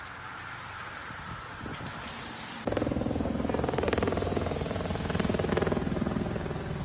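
Steady hiss of rain and bicycle tyres on a wet road. About two and a half seconds in, it cuts abruptly to a much louder engine running with a fast, even pulse.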